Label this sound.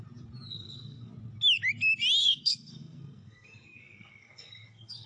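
magpie-robin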